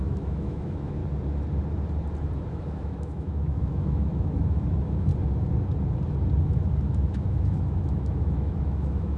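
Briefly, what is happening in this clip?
Steady low rumble of a vehicle on the move, swelling and easing a little.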